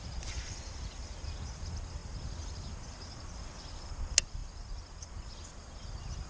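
Wind buffeting the camera microphone, a steady low rumble, with one sharp click about four seconds in.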